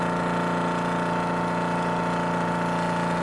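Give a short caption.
Detroit Diesel 6-71 two-stroke inline-six in a Ford L9000 truck, running steadily under way, heard from inside the cab.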